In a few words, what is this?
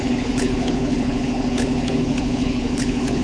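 machine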